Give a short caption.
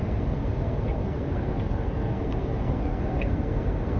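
Riverside morning ambience: a steady low background wash with faint, scattered short bird calls.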